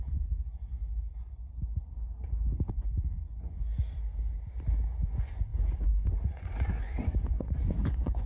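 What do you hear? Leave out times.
Handling noise from a handheld phone being moved around: irregular soft knocks and rustles over a steady low hum.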